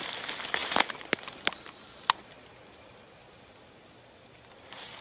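Footsteps and movement through dry fallen leaves and twigs on the forest floor: rustling with several sharp clicks of snapping twigs, dying away about halfway through.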